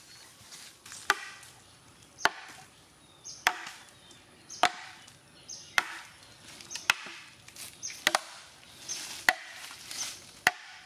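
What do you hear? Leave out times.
A machete chopping into the base of a standing green bamboo stalk.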